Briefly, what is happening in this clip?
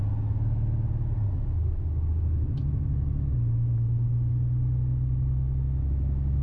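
Western Star truck's diesel engine running under way, heard inside the cab as a steady low drone whose pitch steps up and down several times as the engine speed changes. A few sharp clicks sound over it.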